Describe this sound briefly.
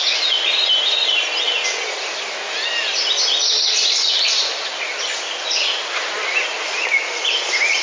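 Several forest birds singing at once, many short chirps, trills and whistles overlapping throughout, over a steady faint hiss.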